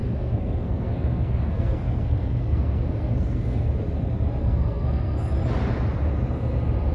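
Steady low rumble of a taxiing Airbus A320 airliner's jet engines, muffled through the terminal window glass.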